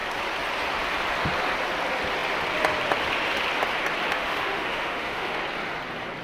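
Audience applauding, a dense even clapping that dies away near the end.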